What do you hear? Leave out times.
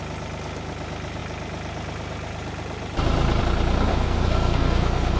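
Blue Ford loader tractor's engine running steadily while it tows another tractor.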